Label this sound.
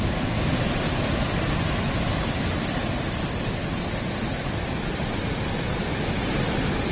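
waterfall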